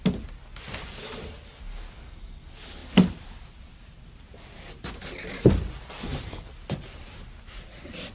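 Four sharp knocks, irregularly spaced a few seconds apart, with soft rustling and handling noise between them.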